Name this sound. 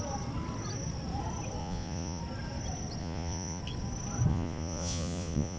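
cricket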